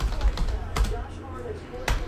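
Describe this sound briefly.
Typing on a computer keyboard: faint, irregular key clicks.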